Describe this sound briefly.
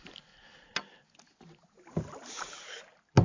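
Handling noises in a plastic kayak on the water.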